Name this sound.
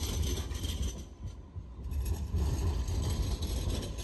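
tram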